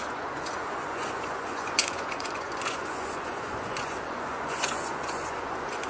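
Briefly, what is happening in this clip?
Aerosol spray paint can hissing in short, irregular bursts against a steady low background rumble.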